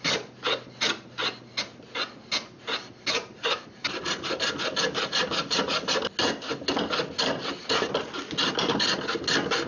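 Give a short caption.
A hand edge tool scraping and shaving the wooden head of an old brace. It starts with a few scattered scrapes.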